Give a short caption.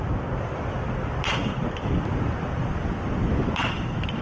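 Baseball bat striking pitched balls in batting practice.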